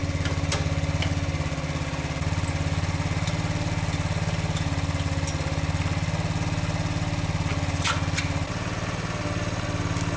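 Motorcycle engine idling steadily, freshly started from cold, with its air filter fallen off the carburettor. The idle note changes slightly, a little quieter, about eight and a half seconds in, and a few light clicks and knocks are heard over it.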